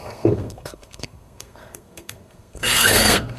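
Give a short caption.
Power driver whirring in short bursts, its pitch rising as it spins up, backing out the bolts of a steering wheel.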